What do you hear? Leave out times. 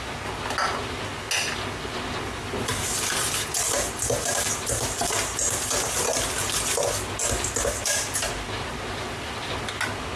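Metal spoon scraping and clinking against a stainless steel bowl as it stirs a gritty dry mix of sugar, salt, chili flakes and shrimp paste.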